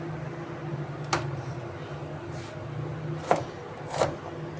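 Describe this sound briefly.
Chef's knife cutting through small red onions onto a plastic cutting board: a few separate sharp knocks of the blade hitting the board.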